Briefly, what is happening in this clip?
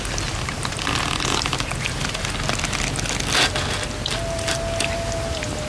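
Hands digging and squelching through wet tidal mud.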